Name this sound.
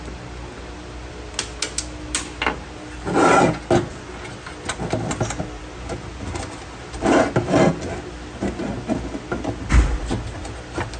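scraping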